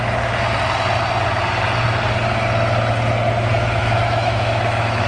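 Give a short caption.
Farmall tractor's diesel engine pulling hard under load against a weight-transfer sled, a loud steady drone.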